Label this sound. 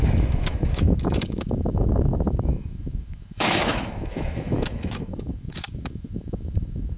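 rifle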